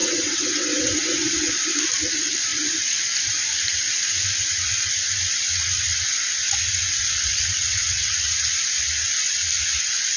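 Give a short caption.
Steady rain falling, an even hiss throughout.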